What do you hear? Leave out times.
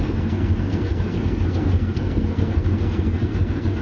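Moving train's steady rumble and rail noise, heard from on top of the car.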